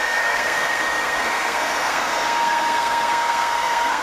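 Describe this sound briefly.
Stihl HSE 52 corded electric hedge trimmer running with its blades reciprocating, a steady high motor whine.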